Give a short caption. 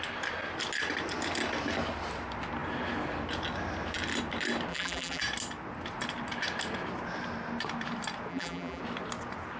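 Small metallic clicks and taps in irregular clusters as Allen-headed bolts are screwed in by hand to fix a motorcycle ignition barrel to a CNC-milled top yoke.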